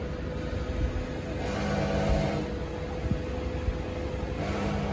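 Metal lathe running: a steady motor and gear hum with one constant tone, swelling louder about every three seconds.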